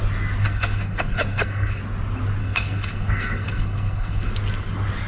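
Outdoor ambience under a steady low hum: a quick run of sharp clicks about half a second in, then a couple of short bird chirps.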